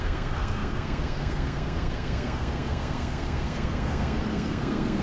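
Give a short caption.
Norfolk Southern EMD SD70ACE diesel-electric locomotive approaching from a distance at the head of a freight train.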